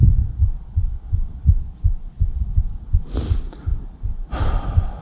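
Wind buffeting the microphone in irregular low thumps. Two breaths from the person holding the camera are heard over it, a short one just after three seconds in and a longer one at about four and a half seconds.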